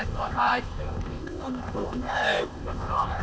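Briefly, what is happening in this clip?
Baseball players' voices shouting and chattering across the field.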